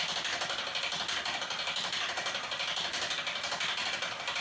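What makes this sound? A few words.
machine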